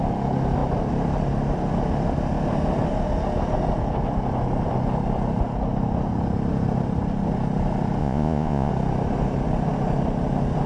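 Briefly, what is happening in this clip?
Sport motorcycle engine running steadily under way at a fairly even pace, with wind and road noise on the microphone.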